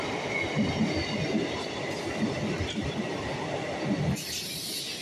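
MEMU electric train's coaches passing close at speed: a steady rumble and rattle of wheels on the rails, with repeated low clacks over the rail joints. Near the end the rumble briefly thins to a hiss.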